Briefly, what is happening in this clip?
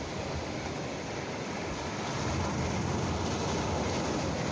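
Sea surf breaking and washing over a rocky shore, a continuous rush of water that swells louder and eases off in slow surges.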